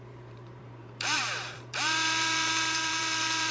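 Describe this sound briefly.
Electric screwdriver backing out the cylinder head screws of a small nitro engine.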